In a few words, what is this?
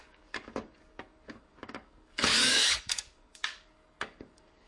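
impact driver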